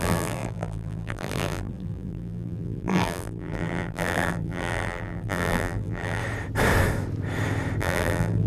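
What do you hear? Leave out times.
A man's heavy, pained breathing after a fall that has hurt his knee.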